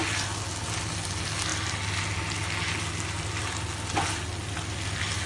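Shredded chicken and spice masala sizzling in a frying pan while a spatula stirs and turns it, with light scraping; one sharper tap of the spatula about three and a half seconds in.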